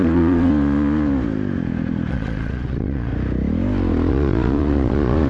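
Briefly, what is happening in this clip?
2023 Husqvarna FC450 motocross bike's 450cc single-cylinder four-stroke engine, heard from the rider's helmet camera while riding a dirt track. The revs climb and drop again and again through the corners and jumps.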